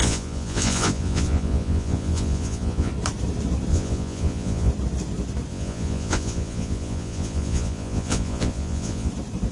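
Scattered sharp clicks over a low steady hum: a close pair about a second in, then single ticks every two seconds or so.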